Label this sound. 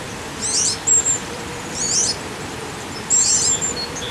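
serin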